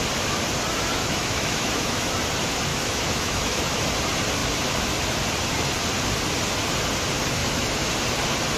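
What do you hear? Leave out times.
Düden waterfall pouring into its plunge pool: a steady, unbroken rush of falling water.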